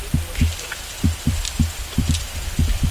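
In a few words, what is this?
microphone thumps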